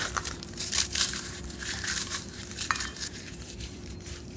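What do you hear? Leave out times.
Keebler Townhouse crackers being crushed by hand into crumbs.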